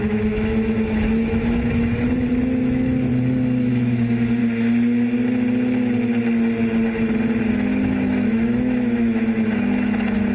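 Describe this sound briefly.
Onboard motor and propeller hum of a small radio-controlled aircraft carrying the cameras. It is a steady buzz whose pitch wavers up and down with the throttle, with wind rumbling on the microphone.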